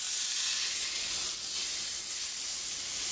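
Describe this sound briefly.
A seasoned beef chuck roast sizzling as it sears in a hot stainless steel skillet.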